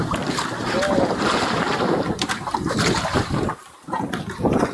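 Wind buffeting the microphone, with scattered knocks and clatter. A short voice sounds about half a second in, and the wind noise drops away for a moment near four seconds.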